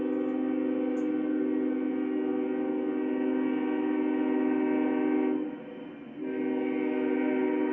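Diesel locomotive air horn sounding, a chord of several steady tones. One long blast lasts about five and a half seconds, then after a brief break a second long blast begins and carries on.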